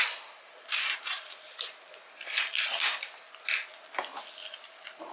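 Kitchen knife cutting and scraping through the dry, papery skin of a whole onion on a plastic cutting board: a string of short, irregular crackling scrapes, with one dull knock of the blade on the board about two and a half seconds in.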